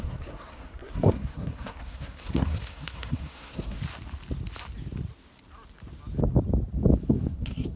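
Indistinct voices with irregular knocks and rustles; busier toward the end.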